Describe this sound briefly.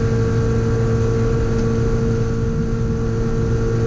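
Toyota GT86 CS Cup race car's flat-four engine heard from inside the cabin, running flat out at nearly constant high revs on a straight, over road and wind noise.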